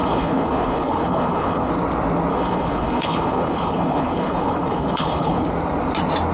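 Eating from a bowl of rice with chopsticks: soft chewing, with a few sharp clicks of the chopsticks against the bowl, over a steady low hum.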